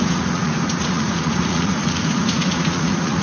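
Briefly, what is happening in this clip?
Shredded chicken with carrots and bell pepper sizzling and crackling as it fries in a pan on a gas stove, with scattered small pops over a steady low hum.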